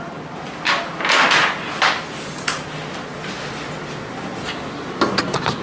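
Handling noises from a sheet of paper on a drawing board being set up: a few short scrapes and knocks about a half to one and a half seconds in, then a quick run of clicks and taps near the end, over a steady room hiss.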